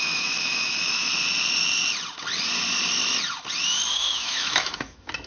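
Small food processor motor pulsed three times as it chops herbs, capers and cornichons: a high whine that winds up, holds, then falls away as the blades coast down. The first pulse lasts about two seconds, the next two about a second each, and a few light clicks follow near the end.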